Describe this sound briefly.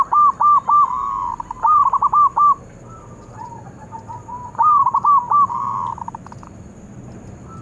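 Zebra dove (perkutut) cooing.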